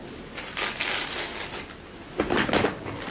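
Rustling and handling noise as items are rummaged out of a shopping bag, with a run of louder knocks about two and a half seconds in.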